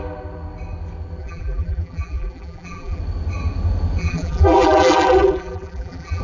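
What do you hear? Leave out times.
Diesel freight locomotives approaching with engines rumbling, the lead unit sounding its air horn in two long blasts and a short one.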